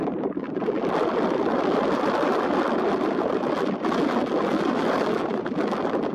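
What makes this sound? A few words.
boat wake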